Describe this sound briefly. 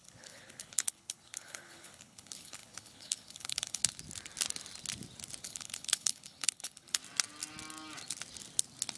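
Wood fire in burning pallets crackling and popping.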